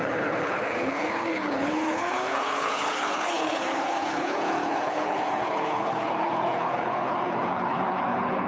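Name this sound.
car engine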